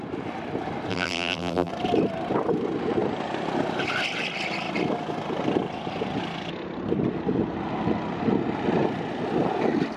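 Small petrol go-kart engines running on track, their pitch rising and falling.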